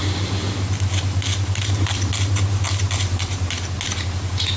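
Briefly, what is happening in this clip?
Close-up scratching and scraping at the skin around the ear and nape, lifting dandruff flakes of seborrheic dermatitis.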